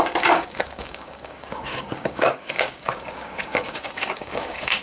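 Small cardboard box being worked open by hand: the card rustles just after the start, then sharp taps and knocks as the tight box is pried open, the loudest about two and a half seconds in and another near the end.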